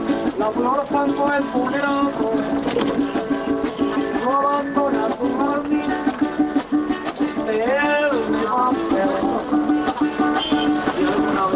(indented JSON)
{
  "title": "Vera Cruz, Bogotá, Colombia - singer llanero",
  "date": "2012-05-17 10:05:00",
  "description": "Some one playing a cuatro in a public bus in Bogota D.C.",
  "latitude": "4.61",
  "longitude": "-74.07",
  "altitude": "2604",
  "timezone": "America/Bogota"
}